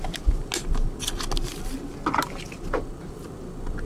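Baseball cards handled with nitrile-gloved hands: faint scattered clicks, taps and rustles of card stock as a card is laid down on the table.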